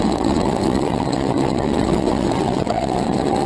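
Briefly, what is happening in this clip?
A racing go-kart's small engine heard from on board, running hard throughout, its pitch rising and falling over and over as the kart speeds up and slows.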